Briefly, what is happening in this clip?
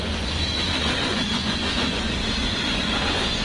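Freight train passing close at speed.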